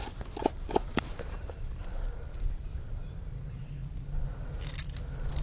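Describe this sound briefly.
Handling noise: irregular knocks, crunches and rustles.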